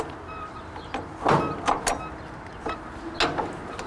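Gear shift lever of an old tractor, engine off, being moved through its gears with the clutch pushed in: a few metallic clunks and clicks, the loudest near the end.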